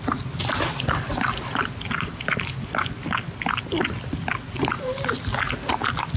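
Border collie licking her newborn puppy: a run of wet licking and smacking mouth clicks, about three or four a second, with a short squeak about four and a half seconds in.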